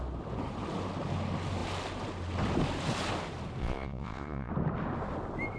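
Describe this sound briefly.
Wind buffeting the microphone over water rushing past a boat's bow.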